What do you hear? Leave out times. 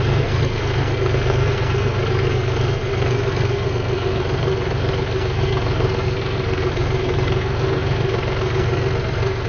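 John Deere 5039D tractor's three-cylinder diesel engine running steadily, heard from the driver's seat.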